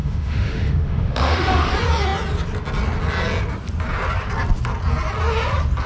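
Red backing liner being peeled off the double-sided mounting tape on a carbon fiber spoiler: a tearing hiss, faint at first and loud from about a second in.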